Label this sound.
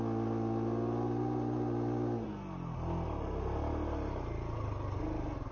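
motorcycle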